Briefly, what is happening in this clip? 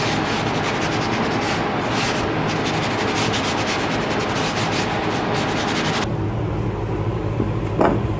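Repeated abrasive rubbing strokes by hand, as in sanding or scrubbing down parts.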